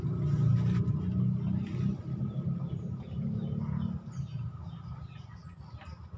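A low engine rumble, loudest in the first few seconds and then fading away, with small birds chirping over it near the end.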